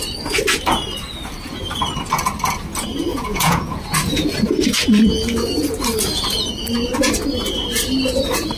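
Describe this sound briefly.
Caged fancy pigeons cooing, a low, wavering sound that comes and goes. Many short, high chirps repeat throughout, and there are scattered sharp knocks.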